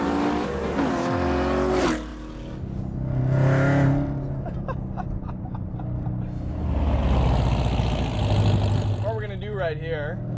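C7 Corvette's 6.2-litre V8 accelerating hard, revs climbing for a couple of seconds and then cutting off sharply, followed by more engine and road noise. A man's voice comes in near the end.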